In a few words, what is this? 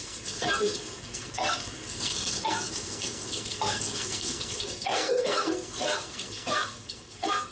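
cough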